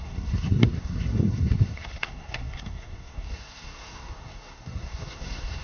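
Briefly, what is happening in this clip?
A long-handled digging tool working into soil and straw mulch around a potato plant.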